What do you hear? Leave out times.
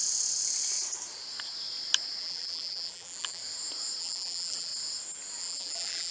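Rainforest insects calling.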